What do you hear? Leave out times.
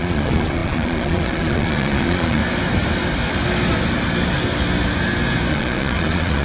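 Loram rail grinder train working along the track: its diesel engines run steadily under the loud, continuous rasp of the grinding stones on the rail.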